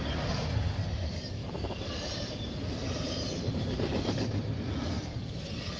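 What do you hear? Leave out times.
CSX double-stack container train passing close by: a loud, steady rumble of the well cars rolling on the rails, with a repeating clatter of wheels over rail joints.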